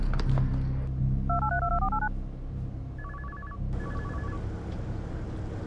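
Mobile phone being dialled: a quick run of about eight touch-tone keypad beeps, followed by two short trilling tone bursts, over a steady low hum.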